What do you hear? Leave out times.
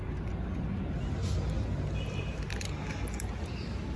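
A cat crunching dry kibble: a string of small, sharp crunches over a steady low rumble.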